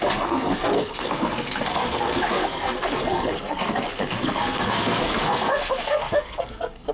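A dog splashing water about in a small pool: repeated splashes and sloshing, dying down about six and a half seconds in. A few short low sounds from the dog are mixed in during the second half.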